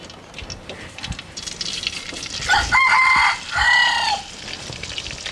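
A rooster crows loudly about three seconds in, in two parts with a short break between, over the steady sizzle of a slab of pork belly deep-frying in oil in a wok.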